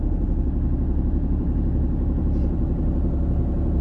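Kubota mini excavator's diesel engine idling steadily at low idle, throttle turned down so the hydraulics run slow.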